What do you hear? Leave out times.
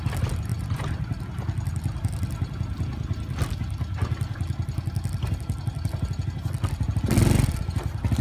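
Motorcycle engine running steadily at low speed.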